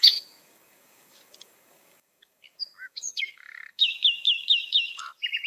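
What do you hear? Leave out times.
Birds chirping and trilling in short bursts with gaps between them.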